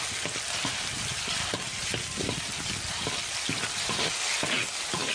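Yellow lantern chili sauce sizzling in hot oil in a large wok, stirred with a metal spatula that scrapes and clicks against the pan over and over.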